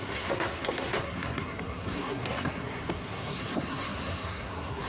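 Cube tissue box packing machine running: a steady mechanical noise broken by several sharp, irregular clacks from its moving parts.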